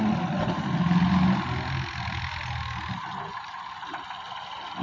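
Massey Ferguson 260 tractor's three-cylinder diesel engine working hard under a heavy trailer load. It runs loudest for the first second and a half, eases off, then surges again about five seconds in.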